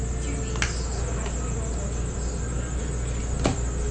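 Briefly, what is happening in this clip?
Trading cards and clear plastic card holders being handled and set down on a table, with a few sharp clicks and taps.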